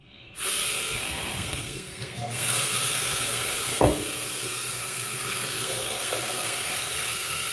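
Faucet turned on about half a second in, then water running steadily into a sink and over a wooden cutting board being rinsed, with one sharp knock about halfway through.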